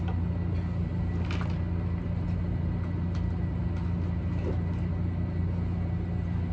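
Steady low hum of background noise, even throughout, with a few faint clicks.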